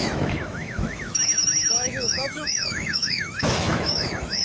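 Car alarms wailing in steady rising-and-falling sweeps, cut across about three and a half seconds in by a sharp, loud gas cylinder explosion blast.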